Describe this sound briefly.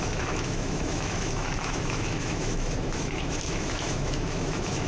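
Cashew nuts poured from a plastic bag onto a plate: a faint, scattered patter of small ticks from the nuts landing and shifting.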